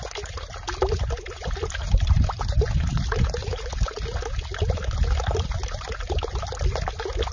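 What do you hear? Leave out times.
Water falling steadily into a stone temple water basin (sugwak) with a continuous pouring, splashing sound.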